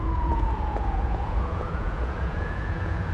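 A siren wail: one gliding tone that slides down, rises again about halfway through and holds, over a steady deep rumble.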